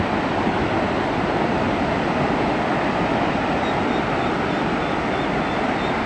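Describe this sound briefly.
Steady wash of sea surf breaking some way out across a tidal flat at low tide.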